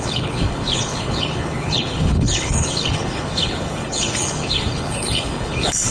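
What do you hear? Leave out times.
Birds chirping, many short high chirps repeating throughout.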